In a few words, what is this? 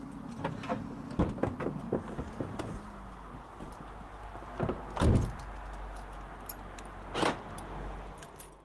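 car door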